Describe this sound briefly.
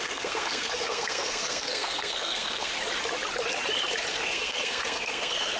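Waterfall: a steady rush of falling water, with birds chirping now and then over it.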